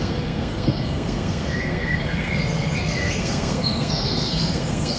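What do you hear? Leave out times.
Steady background noise with birds chirping and insects calling in short, regularly repeated pulses.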